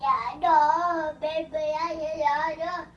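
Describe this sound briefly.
A toddler singing alone, unaccompanied, in short phrases with brief pauses.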